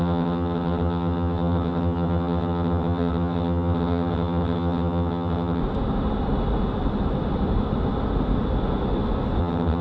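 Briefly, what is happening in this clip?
Steady flight-deck noise of an Airbus A300-600 in descent: a constant rush of airflow and engine noise. A thin, high, steady tone runs through it.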